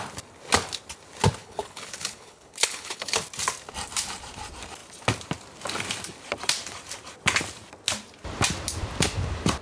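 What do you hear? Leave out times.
Dead branches snapping and cracking as firewood is broken by hand and under a boot.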